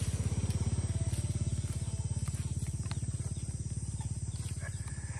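A small engine running steadily: a low, fast, even throbbing rumble, with a few faint clicks over it.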